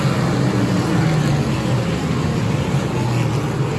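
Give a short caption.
Small-block modified dirt race cars running at speed, their small-block V8 engines loud and continuous. The engine note rises and falls over and over as the cars pass and throttle around the track.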